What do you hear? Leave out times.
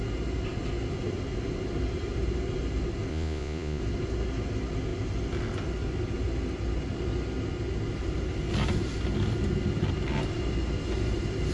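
Steady low rumble with a faint steady hum: the background drone high up in a tower crane's cab, with city traffic far below.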